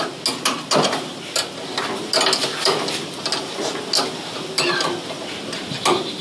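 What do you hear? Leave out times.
A wrench turning the screw of a bearing puller fitted to a pulley hub on a Swaraj 8100 combine harvester: a run of sharp, irregular metal clicks and clinks.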